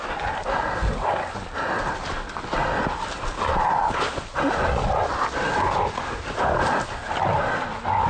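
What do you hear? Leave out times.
Pig dogs holding a caught feral pig, their animal noises coming in short, irregular bursts.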